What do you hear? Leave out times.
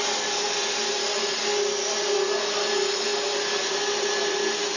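PVC profile extrusion line running: a steady, airy machine noise with a constant hum, typical of the line's vacuum pumps and blower motors.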